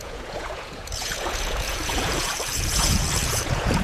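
Small waves lapping at a lakeshore, with wind buffeting the microphone, the low rumble of the wind growing stronger about three seconds in.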